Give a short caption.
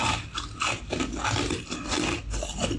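Biting and chewing of ice chunks coated in matcha and milk powder.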